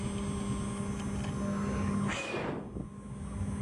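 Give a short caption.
CNC engraving machine running, its spindle driving a fine engraving bit into a metal plate.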